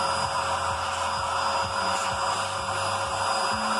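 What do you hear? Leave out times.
Vacuum cleaner running steadily with a high whine.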